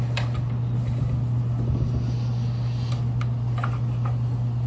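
Steady low hum, with a few faint light taps and rustles from hands handling a crocheted acrylic panel and hook on a table.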